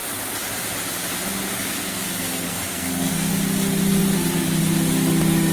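Small waterfall's steady rushing water, with a low hum of held notes that step to new pitches every second or so and grow louder about halfway through.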